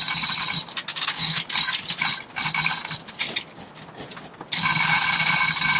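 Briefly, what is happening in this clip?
Manual chain hoist being worked by its hand chain.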